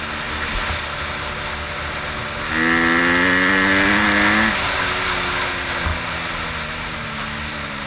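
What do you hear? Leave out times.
Honda CRF150R's four-stroke single-cylinder engine heard from on the bike.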